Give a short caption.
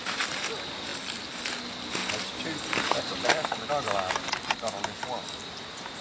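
Small metal fishing tackle clinking and jangling as it is handled, with scattered clicks and rustles.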